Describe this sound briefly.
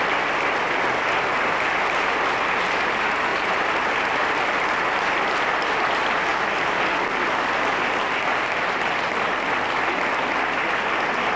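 Concert audience applauding: a long, steady round of clapping.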